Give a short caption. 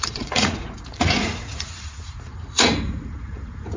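Knocks and clunks of a portable stainless-steel camping oven being shifted into place and its lid and knobs handled.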